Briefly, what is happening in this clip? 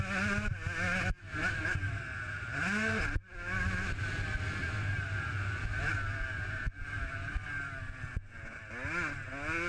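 Motocross dirt bike engine revving hard, its note climbing and falling as the throttle is worked through the corners and straights, with a few brief dips where the throttle is shut. Heard from a helmet-mounted camera, so the engine comes with wind noise.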